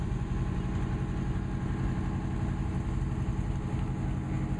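Fire truck's engine running steadily at low speed as the aerial ladder truck rolls slowly past, a constant low drone.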